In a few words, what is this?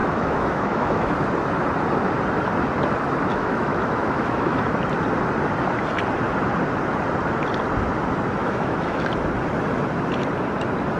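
wind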